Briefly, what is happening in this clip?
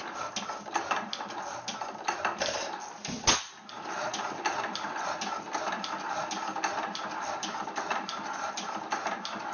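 1903 Fairbanks Morse Type N 5 hp hit-and-miss gasoline engine running on its first run after a complete teardown.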